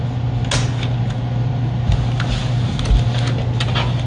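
Plastic clicks and snaps from an HP laptop's thin screen bezel being pried off with a plastic pry tool as its clips let go: one sharp click about a second in, then a few lighter ticks, over a low steady hum.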